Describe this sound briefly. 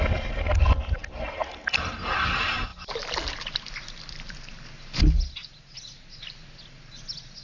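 Underwater sound picked up by an action camera in its waterproof housing: muffled rumbling and sloshing of moving water.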